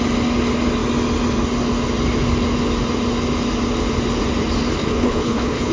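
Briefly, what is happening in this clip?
Train engine idling.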